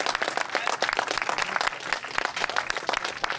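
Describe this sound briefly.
A small crowd of about 30 to 40 people applauding, the hand claps dense and irregular.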